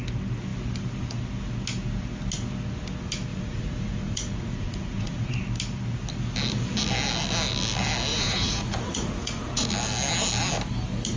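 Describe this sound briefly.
Handwheel of a handheld CNC manual pulse generator (MPG) pendant clicking through its detents: single clicks here and there, and two stretches of faster turning where the clicks run together into a rasp, over a faint steady low hum.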